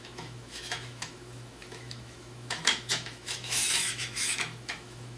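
Metal hardware clicking and scraping against an aluminum swift arm as a wooden yarn guide post and its sled are fitted on. A few sharp clicks at the start and about half a second in, then a cluster of clinks and a short scraping rub around three and a half seconds in, over a steady low hum.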